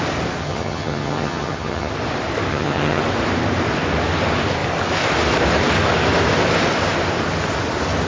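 Ocean surf washing in a steady rush, swelling about halfway through and again near the end.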